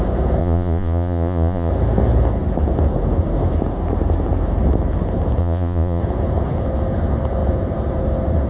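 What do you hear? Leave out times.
City bus driving along, heard from inside the passenger cabin.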